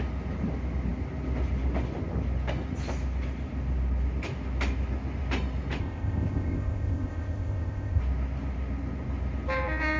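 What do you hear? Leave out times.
Diesel locomotive engine running steadily, from an EMD GL18B hauling a passenger train, getting louder as the train gets under way.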